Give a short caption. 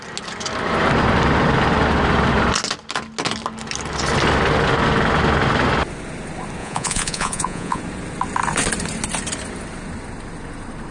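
Car tyre rolling over and crushing brittle plastic, a plastic cup of felt-tip pens among it, with several bursts of sharp cracking and snapping. Between the bursts the car's engine runs steadily.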